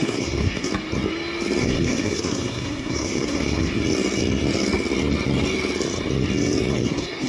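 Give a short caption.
Electric hand mixer running steadily, its beaters creaming butter and sugar in a stainless steel bowl. The motor hum wavers slightly in pitch as the load changes, with frequent small knocks of the beaters against the bowl.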